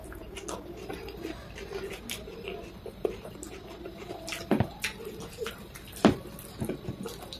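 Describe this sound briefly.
Two people eating pav bhaji with their fingers: wet chewing and mouth clicks, with irregular sharp clicks and taps of fingers and bread on the plates.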